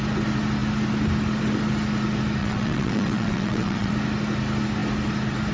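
A steady low mechanical hum, like a motor or appliance running, unchanging in pitch and level.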